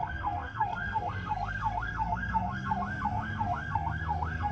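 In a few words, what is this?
ambulance siren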